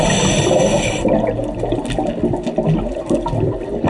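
Scuba diver's regulator breathing underwater: a hiss that stops about a second in, then a quieter stretch of faint bubbling and crackle between breaths.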